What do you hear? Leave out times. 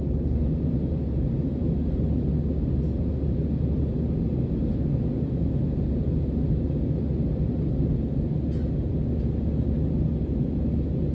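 Airbus A320 cabin noise heard from inside the cabin: a steady low rumble of the jet engines and airflow, unchanging throughout.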